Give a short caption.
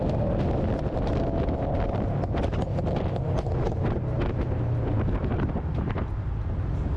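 A car driving, its engine and road noise mixed with heavy wind buffeting on the microphone.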